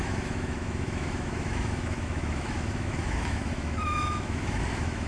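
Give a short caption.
Small motor scooter engine running steadily at low speed as the scooter creeps forward.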